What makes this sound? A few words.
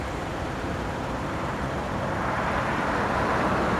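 road traffic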